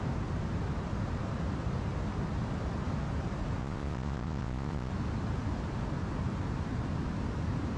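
A fast white-water mountain river rushing steadily, an even, unbroken wash of water noise.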